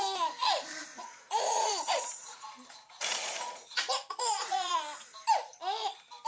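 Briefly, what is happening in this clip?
Baby laughing heartily in repeated bursts of high-pitched, swooping laughter, with short breathy gasps in between.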